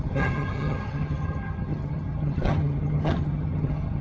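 A vehicle horn sounds once for about a second and a half over a low background rumble, followed by two sharp knocks a little over half a second apart.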